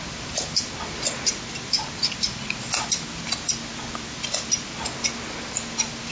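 Curved grooming scissors snipping the fur around a Golden Retriever's paw: a run of light, quick snips at an uneven pace, about three a second.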